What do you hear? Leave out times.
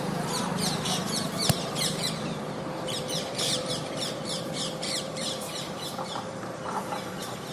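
Outdoor background: birds chirping in quick series.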